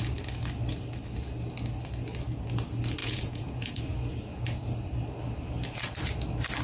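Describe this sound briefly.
Small scissors snipping at a little sticker packet: a scattering of faint, sharp snips, with light crinkling of the wrapper between them.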